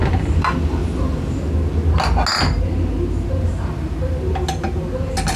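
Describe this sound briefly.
Glassware being handled.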